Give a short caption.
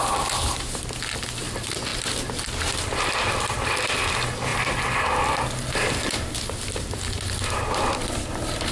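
Soft rubbing and crinkling from a deep-tissue massage, an elbow sliding back and forth over the back.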